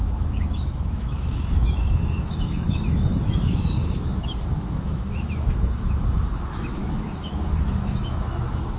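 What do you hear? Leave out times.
Several songbirds chirping and singing over a steady low rumble of wind on the microphone.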